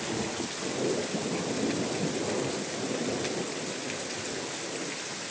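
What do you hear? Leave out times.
Steady heavy rain hissing through a thunderstorm, with thunder.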